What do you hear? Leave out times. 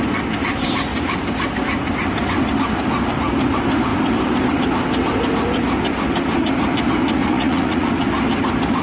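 Match-splint cutting machine running, chopping wood veneer into matchsticks with a fast, even clatter.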